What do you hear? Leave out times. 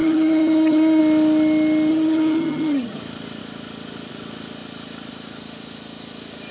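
Electric motor and propeller of an E-flite Carbon-Z Cessna 150T RC plane running under throttle, a steady whine.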